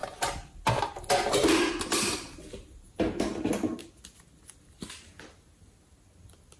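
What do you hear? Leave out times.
Slime handling: sticky clicks and crackles as slime and clay are pressed out of a clear plastic compartment tray.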